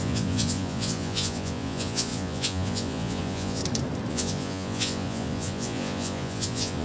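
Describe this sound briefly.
Rain falling.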